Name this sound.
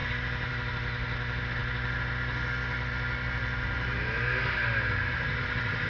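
snowmobile engine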